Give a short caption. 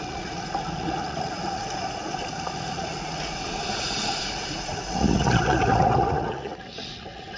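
Scuba divers' regulator exhaust bubbling and gurgling underwater in long bursts, each exhalation louder than the steady underwater hiss between them.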